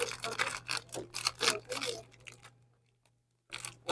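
Cellophane wrapper on a pack of paper napkins crinkling as it is handled, a dense run of sharp crackles for about two and a half seconds that then stops.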